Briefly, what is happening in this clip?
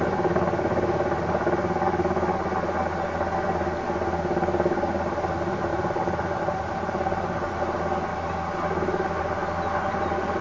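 Rescue helicopter's engine and rotor running steadily: a constant drone that holds one pitch.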